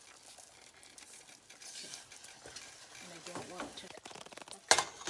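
Wooden spoon stirring and working thick cornmeal cou-cou in a stainless steel pot, a quiet stirring and scraping. A single sharp knock comes about four and a half seconds in.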